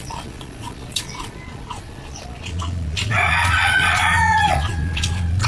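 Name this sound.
rooster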